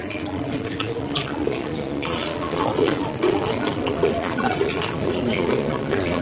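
A metal fork clinking and scraping against a ceramic bowl as instant fried noodles are twirled up, with chewing in between; several light clinks come in the middle of the stretch.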